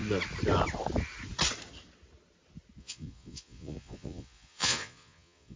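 Two shotgun shots about three seconds apart, each a single sharp loud crack, the second slightly quieter. Crows caw in the first second, before the shots.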